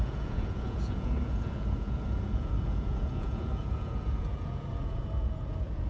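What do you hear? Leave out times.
Car cabin noise while driving: a steady low rumble of engine and tyres on the road.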